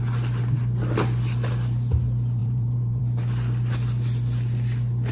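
A steady low hum with a few faint clicks and taps, about a second and two seconds in and again near the end.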